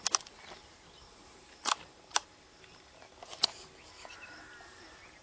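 Camera shutter clicks: a quick run of about four near the start, then single clicks spaced out over the next few seconds, over a faint outdoor background.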